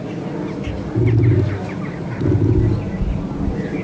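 Birds in the surrounding trees: small birds chirping, and two low cooing notes about a second apart, the louder sounds.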